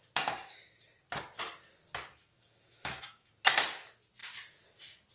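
Metal bench scraper chopping through bread dough and striking the sheet-metal tray beneath: a series of about eight sharp knocks at an uneven pace, the loudest a little past the middle.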